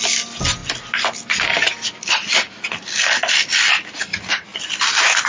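Card-and-plastic retail packaging of a pencil being torn and peeled open by hand: irregular crackling and ripping, with louder tugs about three seconds in and near the end.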